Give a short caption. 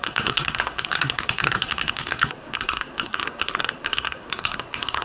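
Typing on an ASUS ROG Strix Scope II 96 mechanical keyboard with factory-lubed ROG NX Snow linear switches and double-shot PBT keycaps: fast runs of keystrokes broken by short pauses.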